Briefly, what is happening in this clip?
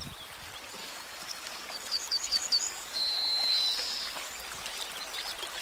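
Small mountain creek running over rocks.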